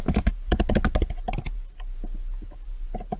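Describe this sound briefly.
Typing on a computer keyboard.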